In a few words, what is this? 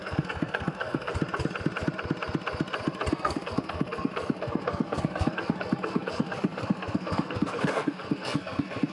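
diesel engine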